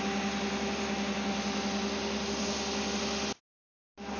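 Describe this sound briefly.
Forklift's motor running steadily at one pitch, holding its load up on the mast.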